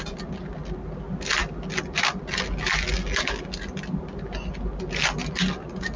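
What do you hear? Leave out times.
Rubik's cube being turned fast in a speedsolve: bunches of quick, sharp plastic clicks and scrapes from the layers turning, broken by short pauses.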